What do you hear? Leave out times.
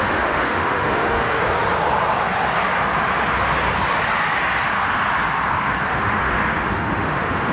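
Airbus A340-600's four jet engines (Rolls-Royce Trent 500) heard on approach and landing: a steady rushing jet noise, with wind rumbling on the microphone.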